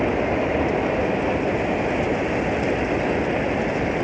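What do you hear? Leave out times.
Combine harvester running steadily while harvesting wheat: a dense, even mechanical noise of the engine and working machinery, with no change in pace.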